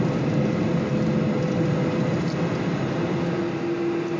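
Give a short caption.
Boeing 747 jet engines and the rush of the landing rollout heard from inside the cabin.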